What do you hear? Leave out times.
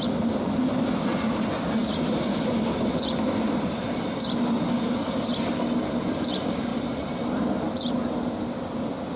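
ÖBB Nightjet passenger train arriving along the platform: a steady rumble of the rolling coaches.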